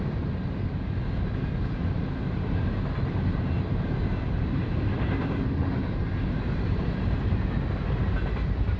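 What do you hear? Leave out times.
Freight train's open-top hopper cars rolling past at speed: a steady rumble of steel wheels on rail with the clickety-clack of wheels over rail joints.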